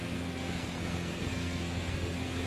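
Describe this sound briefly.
Piper Warrior's four-cylinder Lycoming engine and propeller running steadily, a loud unbroken drone with a strong low hum, heard inside the cabin.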